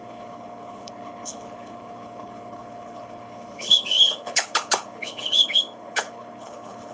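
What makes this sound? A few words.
nestling bird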